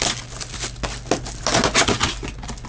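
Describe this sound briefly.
Trading card pack wrappers being torn open and crinkled by hand, in a run of irregular rustles and sharp crackles.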